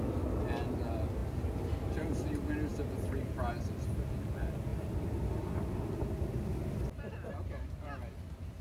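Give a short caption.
A person's voice addressing an outdoor crowd, too distant and indistinct to make out, over a steady low rumble of wind on the microphone.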